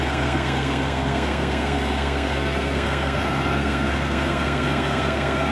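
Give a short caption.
Heavy diesel engines of a Caterpillar D6G crawler bulldozer and a Hitachi 200 excavator running steadily while the machines work in deep mud.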